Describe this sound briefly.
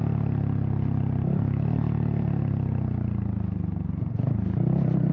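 Yamaha XSR155's 155 cc single-cylinder engine running under load at road speed, its note easing slowly lower and higher with the throttle.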